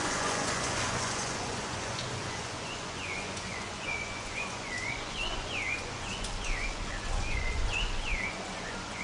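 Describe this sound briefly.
Steady rain falling.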